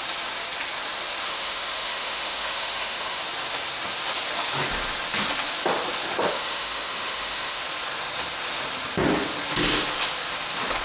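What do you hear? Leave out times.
Food sizzling in a frying pan on a gas stove, a steady hiss.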